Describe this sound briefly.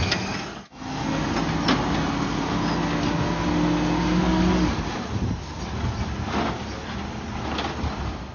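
Natural-gas automated side-loader garbage truck at work: engine running, hydraulic arm whining as it lifts and tips wheelie bins, with clattering and thuds as the bins empty into the hopper. The sound changes abruptly several times.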